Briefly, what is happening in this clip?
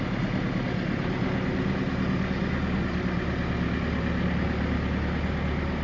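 An engine idling steadily, a low even hum that holds the same pitch and level throughout.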